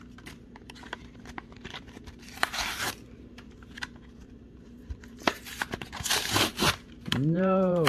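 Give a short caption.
The card backing of a plastic blister pack of trading cards being torn and peeled open by hand, in repeated bursts of tearing and crinkling.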